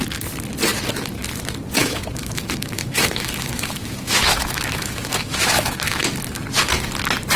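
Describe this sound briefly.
Hands squeezing, folding and pressing a thick, crunchy slime full of clay pieces and beads, making irregular soft crunches, pops and crackles.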